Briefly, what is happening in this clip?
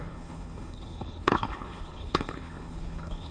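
Tennis racket strings hitting the ball and the ball bouncing on a hard court.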